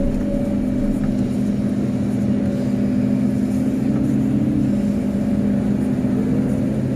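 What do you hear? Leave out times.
Kobelco SK250-8 hydraulic excavator's diesel engine running steadily under working load while the bucket digs mud, a constant low drone.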